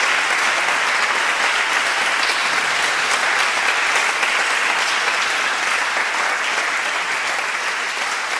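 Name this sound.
applause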